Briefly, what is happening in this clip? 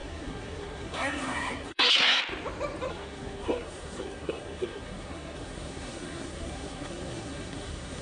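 Steady restaurant background noise, a low rumble with faint scattered voices.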